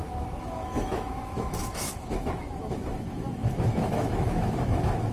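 Nagasaki Electric Tramway streetcar running between stops, heard from inside the car: a steady low rumble of wheels on rail with a faint motor hum and a few clicks from the track. It grows louder about three and a half seconds in.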